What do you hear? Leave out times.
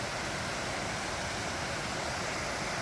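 Wide cascading waterfall pouring over stepped rock ledges into a pool, a steady rushing roar of falling water.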